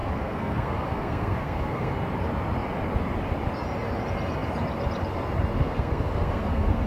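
Steady low rumble of jet aircraft engines heard across the airfield, with a faint steady engine tone growing in the second half.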